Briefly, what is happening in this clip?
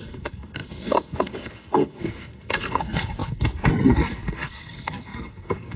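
Irregular knocks, clicks and rustling of hands working around a car seat and its trim while a seatbelt is fitted.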